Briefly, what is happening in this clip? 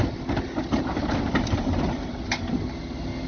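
Dennis Elite 6 refuse truck idling with a steady hum from the engine and hydraulics while its Terberg OmniDe bin lift works. Wheelie bins give several sharp knocks and clatters against the lift.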